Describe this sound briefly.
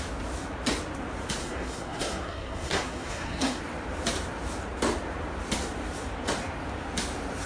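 A Shaker shoulder-training implement passed from hand to hand.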